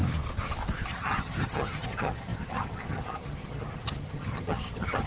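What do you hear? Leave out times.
Two German shepherds playing on grass: panting and scuffling paws.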